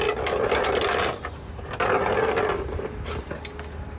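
A golf ball rattling down inside a rain downspout: a rapid clatter of small knocks that breaks off briefly about one and a half seconds in, resumes, then gives way to a couple of sharper single knocks near the end.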